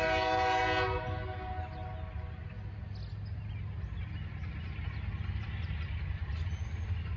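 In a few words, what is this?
locomotive horn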